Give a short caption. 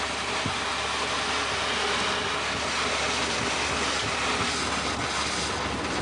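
Pressure washer jetting water into a drum of dirty cloths, a loud steady hiss of spray over the low hum of the washer's pump.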